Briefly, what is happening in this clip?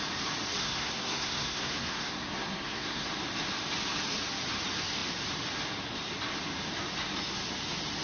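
Sidel SBO 10 rotary stretch blow moulding machine running in production, forming PET bottles: a loud, steady machine noise dominated by a high hiss.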